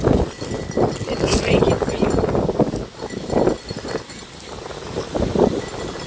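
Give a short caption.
Indistinct, muffled voices.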